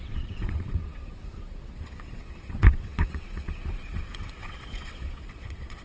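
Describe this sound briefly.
1:10-scale RC crawler trucks driving over snowy rock, their electric motors and gears whining, with wind rumbling on the microphone and scattered knocks of tyres and chassis against the rock.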